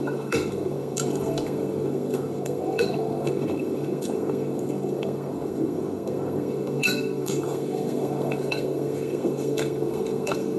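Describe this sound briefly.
Metal spoon and chopsticks clinking and knocking against a ceramic noodle bowl during eating: scattered sharp clicks.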